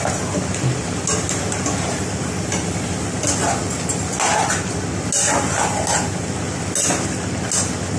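Metal spatula stirring chicken pieces in a nonstick pot: irregular scrapes and clinks of metal against the pot, louder past the middle, over a steady low hiss.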